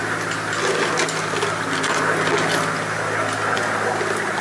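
A few light clicks and taps of small carburetor parts being picked up and handled on a workbench, the sharpest near the end, over a steady low hum.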